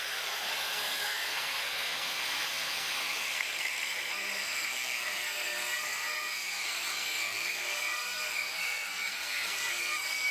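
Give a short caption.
Corded angle grinder cutting through the rusted steel exhaust pipe of a Ford flathead V8 engine.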